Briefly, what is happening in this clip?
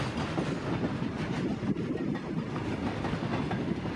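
A goods train hauled by several ALCO diesel locomotives passes close by, its wagons' wheels clattering over the rail joints.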